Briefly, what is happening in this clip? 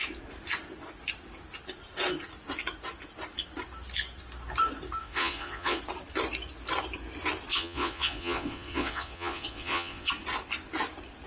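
Close-up mouth sounds of a person eating noodles in broth: soft, wet chewing and small clicks throughout.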